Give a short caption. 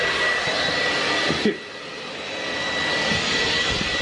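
Handheld electric hair dryer blowing, a steady rush of air with a high motor whine.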